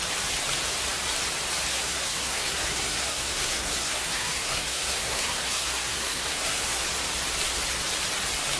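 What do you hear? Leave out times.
Steady recorded rain: an even, unbroken hiss with a low rumble underneath. It serves as the masking track of a subliminal recording.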